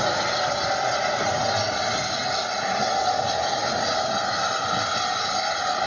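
Steady hiss and low rumble of an O1 class 0-6-0 steam locomotive running slowly, with no distinct exhaust beats.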